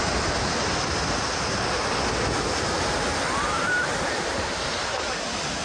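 Sea waves washing onto a sandy beach: a steady rush of surf. About three and a half seconds in comes a short rising whistle.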